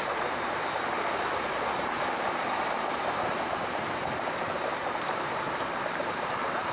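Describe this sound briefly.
The four GE GEnx-2B turbofans of a Boeing 747-8 taxiing at low thrust: a steady jet engine noise with a thin high whine over it.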